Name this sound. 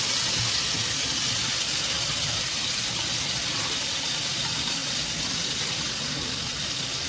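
frying sausages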